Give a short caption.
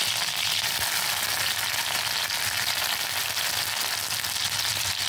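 Chopped garlic and curry leaves sizzling in hot oil in a kadai, a steady crackling hiss as they fry.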